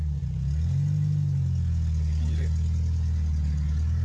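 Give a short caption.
Skoda Felicia 1.3 MPi four-cylinder petrol engine heard from inside the cabin, running at steady revs with small rises and dips.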